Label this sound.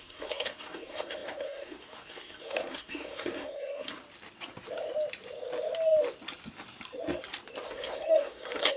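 dove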